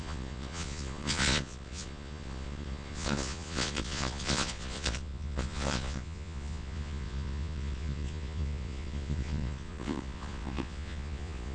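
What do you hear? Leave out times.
A vehicle engine idling steadily.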